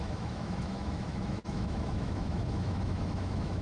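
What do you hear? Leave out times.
Steady low rumble of a car's running engine heard inside the cabin.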